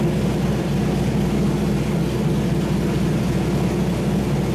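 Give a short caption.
Small-block Chevrolet 383 stroker V8 running on an engine dyno, holding a steady speed with an even, unbroken engine note.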